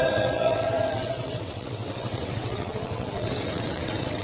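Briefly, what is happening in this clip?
Several motorcycle engines running together with a low, fast pulse.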